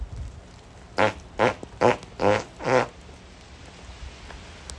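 Five loud farts in quick succession, about two a second, each a short pitched blast.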